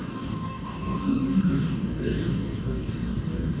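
Low, steady rumble of background noise in a large hall.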